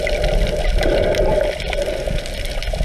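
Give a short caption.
Muffled water noise picked up underwater.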